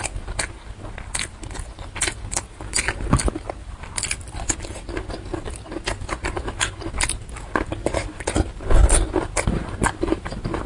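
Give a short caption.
Close-miked chewing and biting of rice and side dishes from a nasi padang meal eaten by hand: irregular wet mouth clicks and smacks with occasional crunches.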